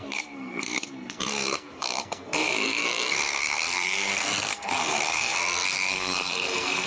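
Motorcycle engines revving up and down several times, the pitch rising and falling, inside a wooden well-of-death drum.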